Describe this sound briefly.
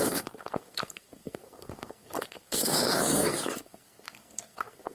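Close-miked eating of wide Chinese glass noodles and braised spicy chicken.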